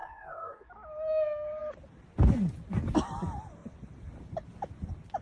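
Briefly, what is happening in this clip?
A pet, most likely a dog, giving a run of long, wavering wails and whines that bend up and down in pitch.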